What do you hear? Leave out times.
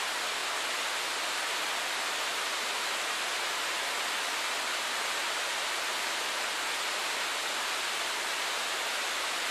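Miroku Falls, a 30 m cascade where water slides down a rock face in many thin threads, splashing and running over rock below: a steady, even rush, bright and hissy, with little deep rumble.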